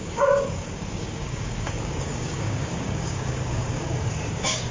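Steady low engine hum, with a brief pitched sound about half a second in and a short rasp near the end.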